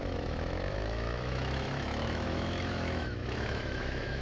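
Linhai 400S Dragonfly ATV engine running under way, its pitch dipping and then climbing again as the throttle changes. About three seconds in, the engine note drops back and a steady high whine carries on.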